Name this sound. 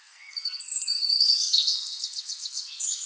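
bird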